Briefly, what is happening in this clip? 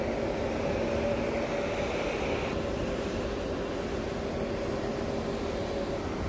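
Steady jet aircraft noise on an airport apron.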